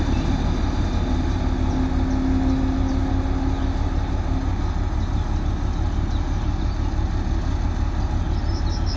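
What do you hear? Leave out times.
Diesel railcars running at a station.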